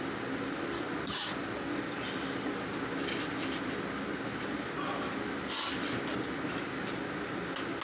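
Steady room hum, with two short hissing bursts and then four sharp clicks in quick succession about eight seconds in.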